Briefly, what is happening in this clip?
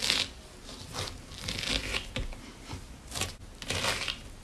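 Hands kneading a soft, crumbly flour-and-butter dough on a silicone baking mat.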